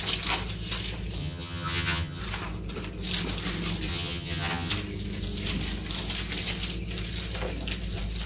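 Thin Bible pages being leafed through by hand: soft rustles and flicks at irregular intervals, over a steady low hum.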